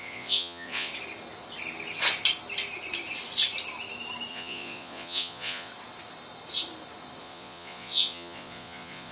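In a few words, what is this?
bird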